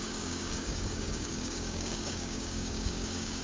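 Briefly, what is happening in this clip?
Briggs & Stratton single-cylinder four-stroke kart engine running at racing speed on board, its note rising under throttle and dropping when it slows for corners, with a steady hiss of wind and road noise.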